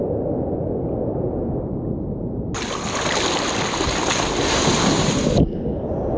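Sea water churning and splashing around a surfboard, heard muffled from the water line. About two and a half seconds in, it suddenly opens into loud splashing and spray as the board's nose cuts through the water, then drops back to the muffled sound about three seconds later.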